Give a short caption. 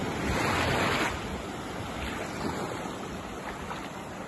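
Small sea waves breaking and washing up a sandy beach.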